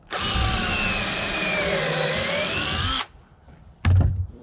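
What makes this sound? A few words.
cordless drill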